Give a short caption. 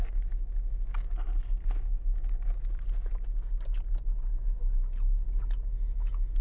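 Close-miked chewing and crunching of a foil-wrapped burger, with the foil wrapper crinkling, over a steady low hum in a car's cabin.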